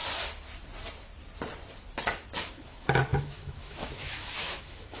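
Handling noises as a monitor is hung on a tripod stand's bracket: a burst of rustling, then several light clicks and knocks, with a louder thump about three seconds in.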